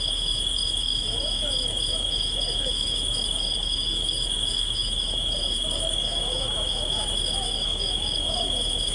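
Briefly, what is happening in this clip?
Insects chirring in a steady chorus.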